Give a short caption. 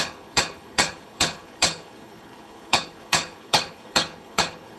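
Hand hammer blows on a wrought iron hammer head at welding heat, lying on the anvil, setting the forge weld of its fluxed steel face.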